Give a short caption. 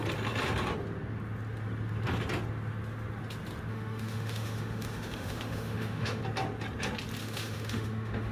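Excavator's diesel engine running steadily, with repeated cracking and crunching from its bucket and tracks working through wood and earth.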